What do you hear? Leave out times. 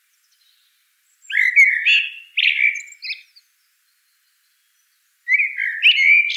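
Northern mockingbird singing.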